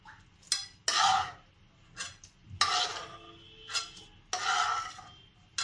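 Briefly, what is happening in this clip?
A spoon stirring and scraping in a saucepan as blanched vegetables are mixed into white sauce.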